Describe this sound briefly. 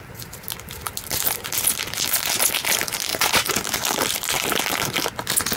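A foil-wrapped trading-card pack crinkling and being torn open by hand.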